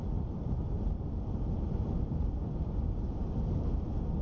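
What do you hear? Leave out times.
Airbus A319 cabin noise on final approach: a steady low rumble of the engines and airflow, with a faint steady hum running through it.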